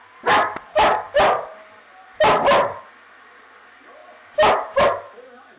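A puppy barking in short, loud barks: three quick barks, a pause, then two, then two more, seven in all.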